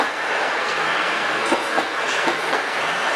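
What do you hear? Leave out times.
Coaches of a TLK passenger train rolling past, the wheels clicking over rail joints under a steady rumble.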